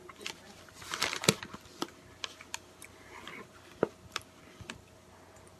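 A person chewing a mouthful of burger, with the crinkle of a paper wrapper being handled, loudest about one and a half seconds in, and scattered small clicks and taps.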